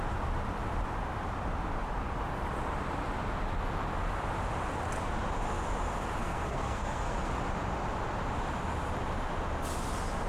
Montreal: Autoroute 40 Spaghetti Junction - Autoroute 40 Spaghetti Junction
equipment used: M-Audio Microtrack Stereo Cardoid Mic
I walked around the overpass, taking note of the traffic, the drops of water from overhead, and the majestic pigeons.